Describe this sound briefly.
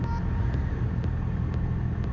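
A four-wheel-drive vehicle driving, its engine and tyres making a steady low rumble.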